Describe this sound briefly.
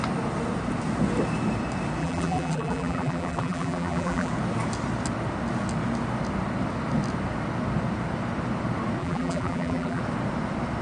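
Steady low hum and rumble inside the passenger car of a JR Central 700 Series Shinkansen.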